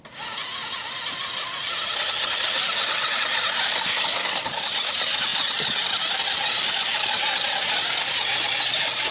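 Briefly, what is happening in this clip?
Toy remote-control ATV's small electric motor and plastic gearbox whining in spurts as the throttle is worked.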